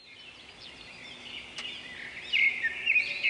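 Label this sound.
bird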